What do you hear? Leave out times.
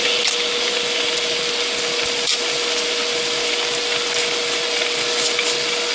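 Shakshuka of eggs, tomatoes and peppers frying in a cast-iron pan with a steady sizzle. Sharp clicks and taps come now and then over it, from sausages being unwrapped and sliced with a knife on a wooden board.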